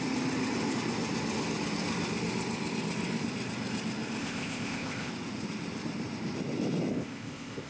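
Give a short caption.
Diesel freight train rolling past at close range, with a steady rumble of the rolling cars.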